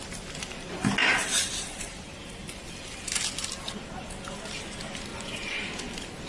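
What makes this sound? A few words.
food handling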